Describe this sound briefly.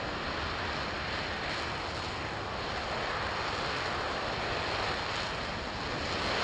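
RS-25 liquid-hydrogen and liquid-oxygen rocket engine running at steady thrust during a long-duration hot-fire test.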